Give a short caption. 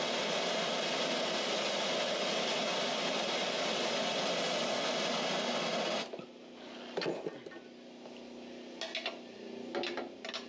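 Handheld gas torch burning with a steady hissing flame as it heats the exhaust downpipe to loosen a seized fitting.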